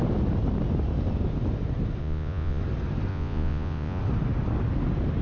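Wind from a tandem paraglider's flight buffeting the microphone: a steady, low rumble with no breaks.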